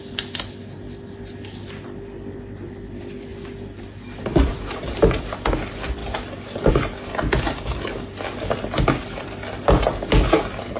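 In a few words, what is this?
spoon stirring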